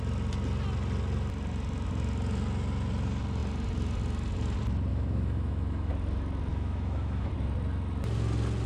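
A small lobster boat's outboard motor running steadily, a low even drone with wind and water noise over it; its tone shifts abruptly twice.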